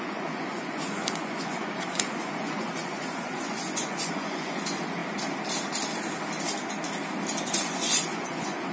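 HB pencil scratching in short strokes on drawing paper as lines are darkened along a plastic set square, with occasional light clicks of the set square on the sheet, over a steady background hiss.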